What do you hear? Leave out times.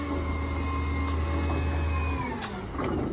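Natural-gas front-loader garbage truck revving its engine to drive the hydraulics as the forks lift the carry can over the cab and lower it again. The engine pitch rises, holds and falls several times.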